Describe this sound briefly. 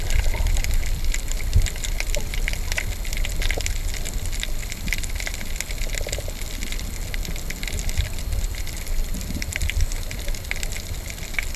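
Underwater ambience recorded through a GoPro's waterproof housing.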